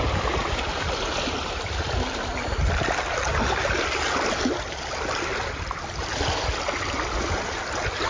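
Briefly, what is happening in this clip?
Small waves lapping and trickling against a rocky shoreline, a steady watery wash.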